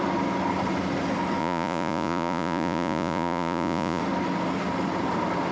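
A steady mechanical hum with several constant low tones and a fainter higher tone, unchanging in level.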